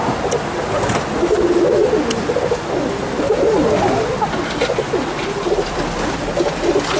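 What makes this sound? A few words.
pigeon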